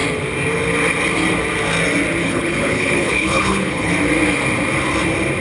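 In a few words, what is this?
race car engine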